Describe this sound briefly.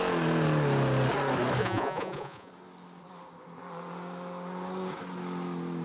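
Fiat Coupe Turbo race car's engine revving hard and easing off again and again as it accelerates, brakes and shifts through a slalom course.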